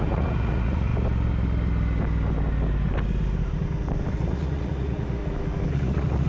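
Triumph Speed Twin 1200's parallel-twin engine running steadily while riding, with wind noise on the microphone.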